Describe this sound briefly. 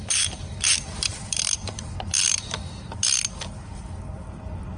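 Hand tools clicking and clinking on metal as a fuel injector is fitted into a Mercedes 651 diesel engine. A few separate clicks come early.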